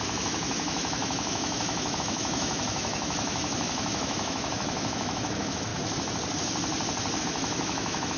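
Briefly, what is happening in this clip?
Motorised rice-paddy thresher running steadily under load as bundles of paddy are fed in, a loud, even, rapid mechanical chatter from its engine and spinning drum.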